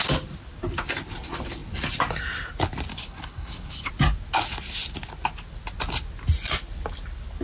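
Thin plastic card sleeve crinkling as it is pulled from its pack, then soft rustles and a few light taps as a trading card is slid into the sleeve.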